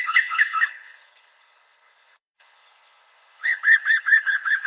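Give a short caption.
European green woodpecker (Picus viridis) singing: a fast series of about eight ringing, whistled notes.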